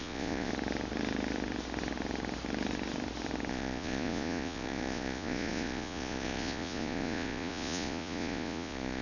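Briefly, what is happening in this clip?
Small cat purring steadily, the purr swelling and fading in a slow, regular rhythm with its breathing.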